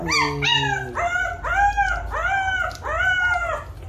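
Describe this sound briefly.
Young American bully puppy whining and crying in high, arching squeals.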